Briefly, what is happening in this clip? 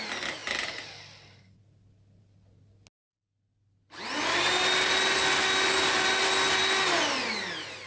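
Handheld electric mixer with twin beaters whipping cream and sweetened condensed milk. It runs steadily and winds down with a falling pitch when switched off.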